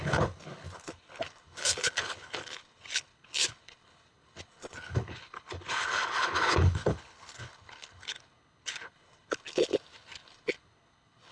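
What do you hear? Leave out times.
Cardboard packaging being opened and unpacked by hand: irregular bursts of cardboard scraping, rustling and tearing.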